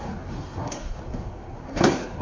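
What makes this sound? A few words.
supply trolley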